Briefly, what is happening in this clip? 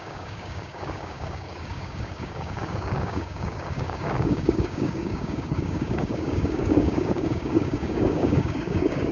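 Engines of a three-engine mud-leveling rig (cào cào) working a flooded rice field, running steadily and growing louder as the machine comes closer.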